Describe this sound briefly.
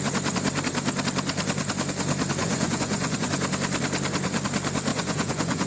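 Helicopter running steadily, its rotor blades beating in a fast, even rhythm over a constant engine drone.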